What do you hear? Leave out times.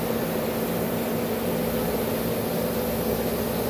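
Multipro Cut 120 plasma cutter running with air flowing through its torch: a steady hiss over a low hum, unchanging throughout.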